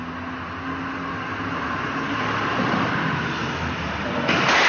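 Heavy truck engine running and growing steadily louder as the truck forces its way between parked cars, with a sudden loud harsh noise starting about four and a half seconds in.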